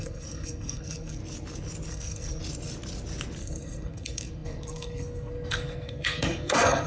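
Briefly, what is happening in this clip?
Small glass spice jars being handled while seeds are sprinkled onto pastry: faint light ticks and rubbing, a sharper knock early on.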